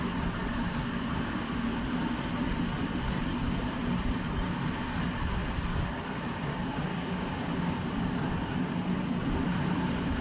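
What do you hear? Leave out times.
Miniature ride-on railway train running along its track, heard from on board: a steady running noise of the wheels on the rails that keeps up without a break.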